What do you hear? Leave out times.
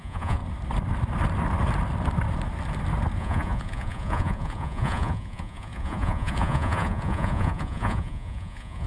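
Strong gusty wind, 20–40 knots, buffeting the microphone of a camera carried on a kite, surging and easing with the gusts and dropping off briefly a few times.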